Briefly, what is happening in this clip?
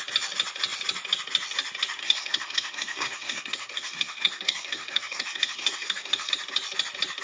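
Alcohol-fired miniature model steam engine running fast: a rapid, even mechanical beat from the piston and valve gear over a steady steam hiss.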